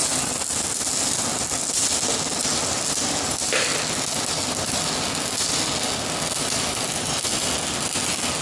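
Stick-welding arc of a 5/32-inch 7018 electrode running at 170 amps as it burns down by itself along the plate: a steady crackling sizzle with a few sharp pops.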